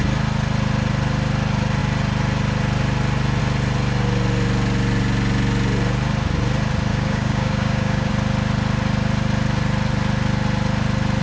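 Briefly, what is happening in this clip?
Mini excavator engine running steadily at high throttle.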